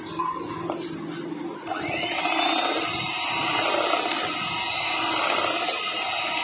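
Electric hand mixer switched on about one and a half seconds in. Its motor whines up to speed and then runs steadily as the twin beaters mix flour into cake batter.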